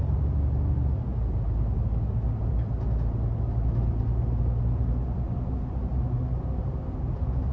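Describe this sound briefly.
Alexander Dennis Enviro500 MK2 double-decker bus under way, heard from the lower deck: a loud, steady, deep engine drone mixed with road noise.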